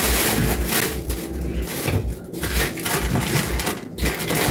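Plastic deli wrapping crinkling and rustling as a stack of sliced American cheese is unwrapped by hand, with two brief pauses.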